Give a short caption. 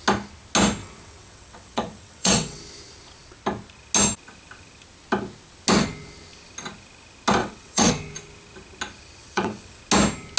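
Hammer tapping a brass drift to drive a spindle bearing's outer race into the mill quill.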